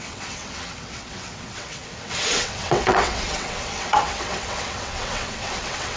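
Mitered eastern red cedar box sides, hinged with masking tape, being folded up into a box. A short scrape of wood sliding on the bench comes about two seconds in, then a few light wooden clicks and knocks around three seconds and once more a second later as the mitered corners meet.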